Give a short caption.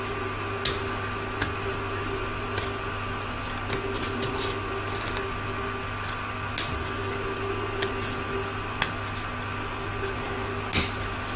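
Curved embroidery scissors snipping stabilizer close to the stitching of a piece in an embroidery hoop: scattered sharp snips, a handful of them louder.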